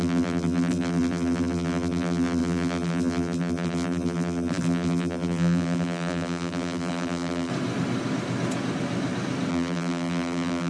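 Allis-Chalmers tractor's diesel engine running steadily at low revs, heard from inside the cab; its sound drops slightly about five and a half seconds in.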